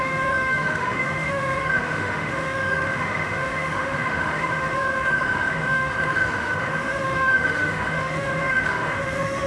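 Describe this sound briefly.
Electric pasta machine's motor running with a steady high whine while pasta dough is rolled through its steel rollers, the pitch dipping slightly now and then.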